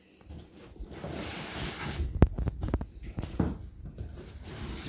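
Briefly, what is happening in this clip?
Cardboard shipping boxes being handled and their flaps pulled open, making irregular knocks and rustles of cardboard and the foil-wrapped packing inside.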